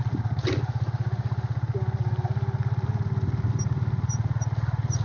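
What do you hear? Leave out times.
Small motorcycle engine running steadily while the bike is ridden, an even rapid pulsing from the exhaust.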